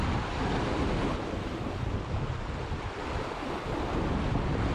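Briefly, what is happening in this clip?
Sea waves washing against shore rocks with wind buffeting the microphone.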